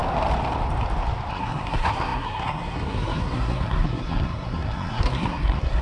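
Wind buffeting the action camera's microphone as an electric tandem bicycle speeds up to about 26 mph: a loud, steady low rumble.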